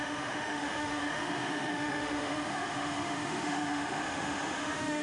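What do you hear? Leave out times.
Three-spindle CNC router machining a wood panel: steady spindle whine over the noise of the bit cutting, with tones that drop in and out as the cut changes.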